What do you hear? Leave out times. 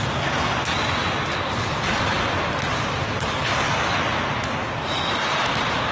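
Basketballs bouncing and being tapped against a wall and backboard: a string of irregular sharp thuds.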